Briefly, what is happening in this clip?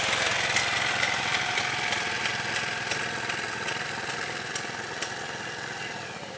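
A small vehicle engine idling steadily.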